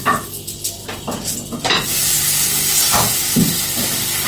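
Sausage sizzling as it grills in a hot pan, with a few light clicks and knocks before a steady sizzle sets in about two seconds in.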